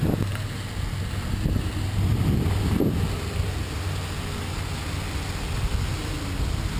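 Wind rumbling across the microphone of a camera riding along on a moving bicycle: a steady low noise.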